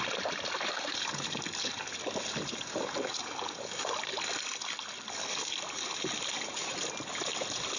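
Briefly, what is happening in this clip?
Water splashing and sloshing in a plastic bucket as clothes are washed by hand, with many small irregular splashes.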